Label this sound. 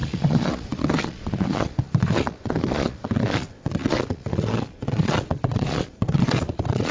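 footsteps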